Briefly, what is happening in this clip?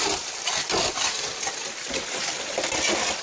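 Stream water running through a gold sluice box, with irregular clattering and knocking of gravel and stones.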